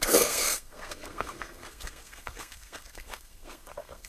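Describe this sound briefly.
Close-miked chewing and wet mouth sounds of a person eating a soupy rice and noodle stew from a wooden spoon.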